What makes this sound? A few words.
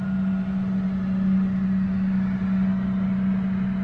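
amusement ride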